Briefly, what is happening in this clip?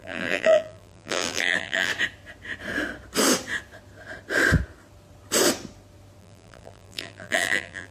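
A woman sobbing without words: about a dozen sharp, gasping breaths and sniffs, each short, with brief silences between them.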